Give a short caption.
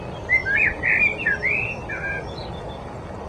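A songbird singing in three short bursts of quick warbling phrases over a steady background noise.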